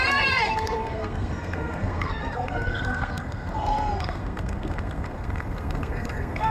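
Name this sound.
shouting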